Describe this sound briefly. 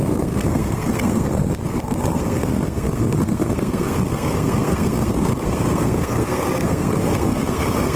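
Wind buffeting the microphone over the rush of churning water in the wake of a Hanse 54 sailing yacht under way in a rough sea. It is a loud, steady roar without any clear tone.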